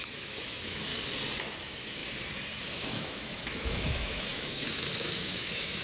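Air Hogs Hyper Tracks remote-control toy vehicles running on a hardwood floor, giving a steady hissing whir. There are two sharp clicks in the first two seconds and a low thump about four seconds in.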